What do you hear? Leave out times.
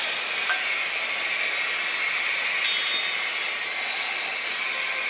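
Steady hiss of water rushing from a filling hose into a railway car's water tank, part of it spilling out.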